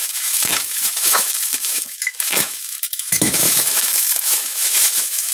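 Handling noise on a workbench: crinkling and rustling with a few sharp clicks and knocks, the loudest about three and a half seconds in.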